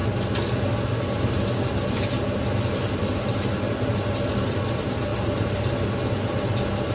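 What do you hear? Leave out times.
Steady hum of an electric appliance motor running throughout.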